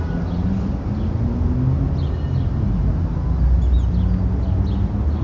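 Outdoor street ambience: a steady low rumble with a few short, high bird chirps scattered through it.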